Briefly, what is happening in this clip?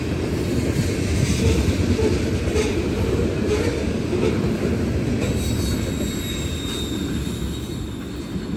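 Freight train tank cars rolling past, wheels rumbling and clattering on the rails with a thin wheel squeal. The sound fades as the last car, a covered hopper, pulls away.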